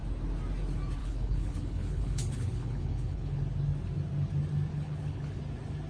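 A steady low rumble with an engine-like hum that grows stronger in the second half, and a single sharp click about two seconds in.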